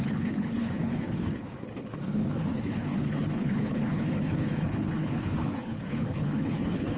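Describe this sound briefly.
Small outboard motor running steadily, pushing a boat under way.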